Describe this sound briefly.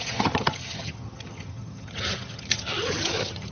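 Firework packaging handled up close: crinkling plastic shrink-wrap and cardboard boxes being moved, in irregular rustles with a few sharp knocks.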